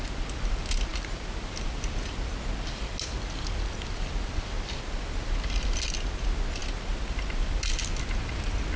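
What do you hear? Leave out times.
Scattered small clicks and clinks of metal climbing hardware, carabiners and rappel gear being handled at an anchor, over a low rumble.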